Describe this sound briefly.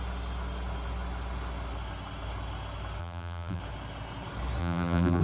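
Twin-turbo 3.5-litre EcoBoost V6 of a Ford F-150, fitted with an aFe Magnum Force cold air intake, idling steadily.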